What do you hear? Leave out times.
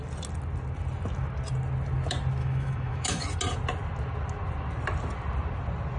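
Pot of chicken stew simmering on the stove: a steady low hum under a few scattered sharp pops and clicks.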